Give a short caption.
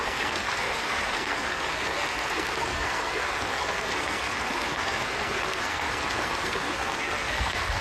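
Shallow rocky stream babbling steadily as water runs over and between stones in small riffles.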